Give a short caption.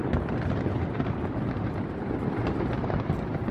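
Fireworks display in full barrage: many shells bursting at once, a dense, continuous rumble of booms and crackle with sharp bangs all through.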